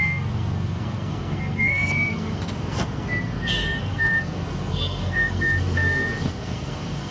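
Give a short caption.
A person whistling a slow tune of short notes that wander up and down in pitch, over a steady low rumble.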